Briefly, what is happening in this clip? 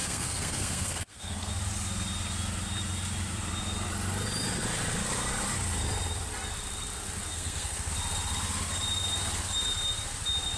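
Auto-rickshaw engine running steadily, heard from inside the open passenger cabin.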